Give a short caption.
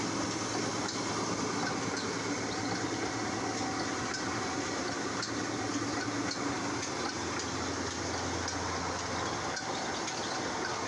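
Belt-driven stone flour mill (atta chakki) running steadily while grinding grain fed from its hopper, a dense continuous hiss with fine rapid ticking and the flat drive belt slapping over its pulleys.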